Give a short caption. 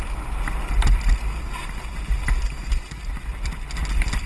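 Mountain bike riding downhill on a rough dirt singletrack, heard from a camera mounted on the rider: wind buffeting the microphone as a steady low rumble, with scattered clicks, rattles and knocks from the bike over bumps.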